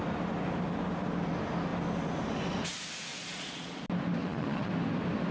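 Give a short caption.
Abukuma Railway 8100 series electric train standing at the platform, its equipment humming steadily under station noise.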